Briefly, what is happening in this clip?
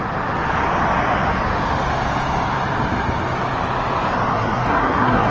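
Steady noise of road traffic, an even wash of tyres and engines with no single vehicle standing out.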